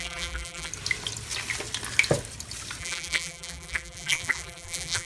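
Water dripping into a bathroom sink: faint, scattered small drips and plinks at an uneven pace.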